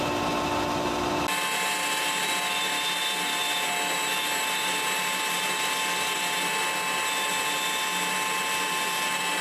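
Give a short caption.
Clicks and rattles of a bandsaw blade being handled and fitted.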